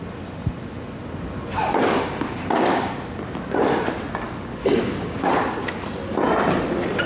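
A tennis rally on an indoor court: sharp racquet hits and ball bounces about once a second, starting about two seconds in, over a low crowd background.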